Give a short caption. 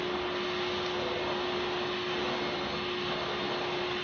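National Capsule vintage bagless canister vacuum cleaner switched on, its motor whining up to speed on its high setting and running steadily with a rushing airflow as the carpet nozzle is pushed over plush pile carpet.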